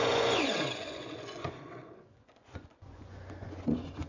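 Kreg track saw (plunge-cut circular saw) running, then switched off about half a second in, its motor and blade winding down with a falling whine as the final cut of the cutout is finished. After that, a few light knocks of the loose plywood cut-out panel being handled, the loudest near the end.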